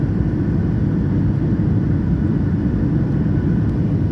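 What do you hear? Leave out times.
Cabin noise inside an ATR turboprop airliner on its landing approach: a steady, loud low drone of the engines and propellers, with faint steady tones above it.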